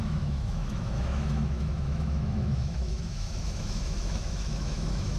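Sport-fishing boat underway: a steady low engine drone with the rush of water from the wake.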